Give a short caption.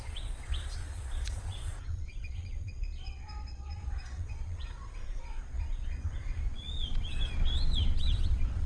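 Wild birds chirping and calling.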